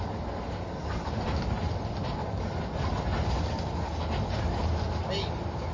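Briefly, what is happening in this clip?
Cabin noise of an intercity coach on the move: a steady engine and road rumble, with scattered short clicks.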